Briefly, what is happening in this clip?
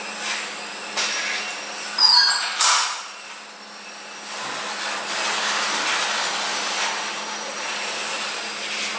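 Aluminium-framed glass sliding doors being slid open along their tracks, making long runs of rolling, rubbing noise.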